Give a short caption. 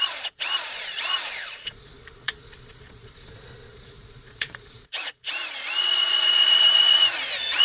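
Cordless drill driving a thread tap into the exhaust manifold stud holes, chasing the threads clean. The motor whines up and down in short runs, with a couple of sharp clicks in a quieter middle stretch.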